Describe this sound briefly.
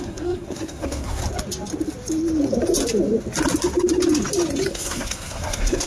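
Domestic pigeons cooing, many low overlapping coos throughout, with a few brief clicks in between.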